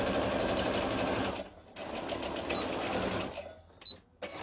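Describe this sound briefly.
Domestic sewing machine stitching a seam in about six stop-start runs.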